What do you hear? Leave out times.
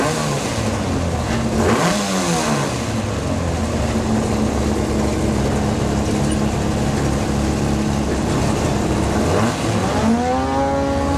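Ford Fiesta rallycross car's engine on a warm-up run, mostly held at steady revs.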